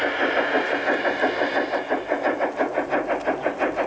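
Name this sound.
model steam locomotive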